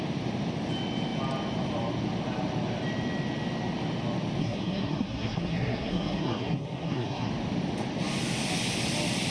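Meitetsu 5700 series electric train standing at the platform with its onboard equipment running steadily. About eight seconds in, a loud hiss of compressed air starts suddenly and keeps going.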